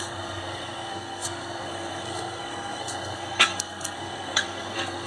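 Hands shredding cooked boneless chicken on a steel plate: a few light clicks, the sharpest about three seconds in, over a steady background hum.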